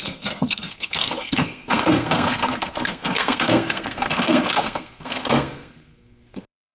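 A run of sharp, irregular clicks and ticks, like typewriter keys, that stops about five and a half seconds in, with one last click near the end.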